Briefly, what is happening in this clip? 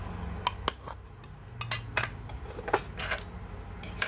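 Small tins and hand tools picked up and set down on a workbench: a string of sharp clicks and light metallic clinks, over a steady low hum.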